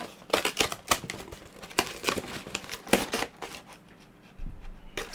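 Cardboard box being slit and torn open with a utility knife: a run of irregular sharp scrapes, rips and crinkles of cardboard.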